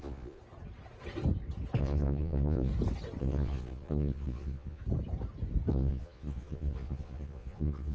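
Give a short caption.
Wind buffeting the microphone in irregular gusts aboard a small boat on choppy water.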